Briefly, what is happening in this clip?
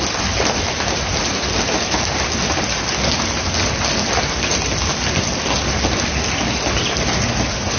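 Steady rain during a thunderstorm, with many individual drops striking a surface.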